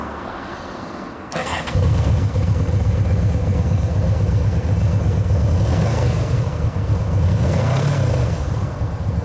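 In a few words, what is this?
motorcycle engine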